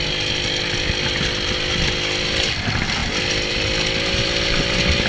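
Small moped engine running steadily under way, its pitch dipping briefly about halfway through before picking back up. Wind buffets the rider's microphone underneath.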